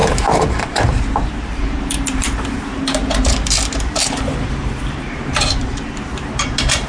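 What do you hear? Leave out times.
Hand tools clicking and clinking on the metal linkage brackets of a set of individual throttle bodies as the brackets are tightened: irregular light clicks and taps, a few sharper knocks among them.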